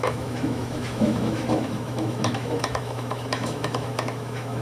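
Scattered light clicks and ticks of a small screwdriver working a screw into the circuit board of an Android TV box being reassembled, over a steady low hum.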